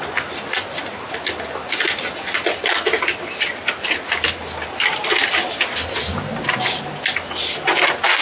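Paper rustling and crackling as a sheet of paper is handled and unfolded: irregular crisp crinkles and clicks, with a denser cluster near the end.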